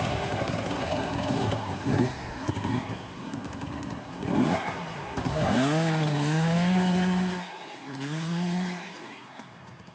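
GasGas dirt bike engine revving up and down in repeated bursts, held high for about two seconds midway and rising once more near the end, over the steady rush of creek water.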